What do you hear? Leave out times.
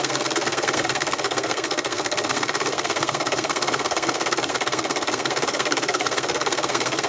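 Electric sewing machine running steadily at speed, stitching through a coil of fabric-wrapped rope; it starts a moment in and keeps going without a pause.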